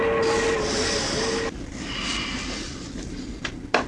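Film soundtrack: a steady held tone with overtones over a hiss, which stops about two seconds in, leaving low background noise.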